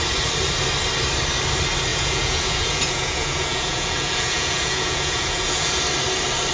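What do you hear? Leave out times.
Glassworking bench torch burning with a steady rushing roar and hiss, over a constant hum.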